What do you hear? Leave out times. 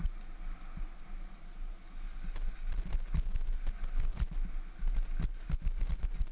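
Bicycle rolling fast over a rough gravel and dirt trail.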